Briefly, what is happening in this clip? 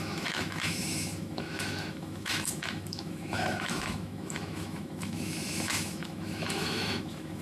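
Saw chain rattling and clicking as a new chain is worked by hand onto the bar and drive sprocket of a pole chainsaw. There are a few sharp clicks.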